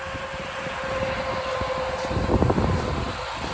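A steady engine drone holding one even pitch, with a low rumble of wind on the microphone about two and a half seconds in.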